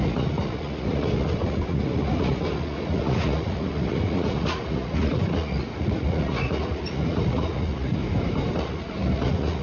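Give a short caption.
Freight train wagons rolling past, their wheels clattering over the rail joints in a steady repeating rhythm over a low rumble.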